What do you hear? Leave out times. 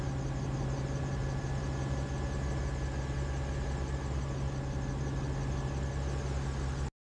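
Small training helicopter's engine and rotor running steadily on the ground during warm-up before takeoff, heard from inside the cabin.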